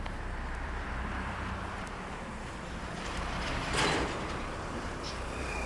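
Road traffic: a steady low engine rumble, with a brief loud whoosh about four seconds in and a short high tone near the end.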